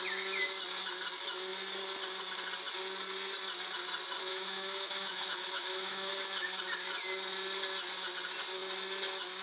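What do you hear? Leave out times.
Small electric motor of a homemade plastic-owl bird scarer whirring steadily with a regular pulse as it swings the feathered stick arms.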